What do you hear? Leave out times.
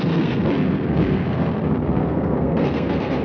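Continuous battle sound of gunfire and shellfire, dense and almost unbroken, on an old 1940s film soundtrack.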